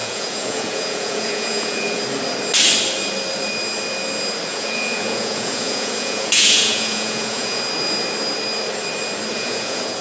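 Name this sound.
sprayer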